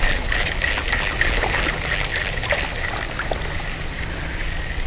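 Wind rumbling on the microphone under an even outdoor hiss, with a faint steady high-pitched tone and a few soft clicks.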